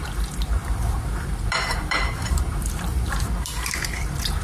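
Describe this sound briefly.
A spoon stirring raw chicken pieces through a thick yogurt and spice marinade in a glass bowl: wet squelching, with scattered clicks and scrapes of the spoon against the glass.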